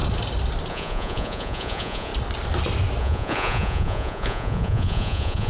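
BMX rear hub ratchet ticking rapidly as the bike coasts, over a low rumble of rolling. It starts about half a second in and stops near the end, with a few sharper clicks among the ticks, the loudest a little past the middle.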